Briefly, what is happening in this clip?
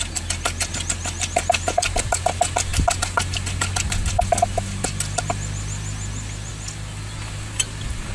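Wooden pestle knocking into a wooden mortar, pounding a chili and garlic paste in quick, irregular strokes.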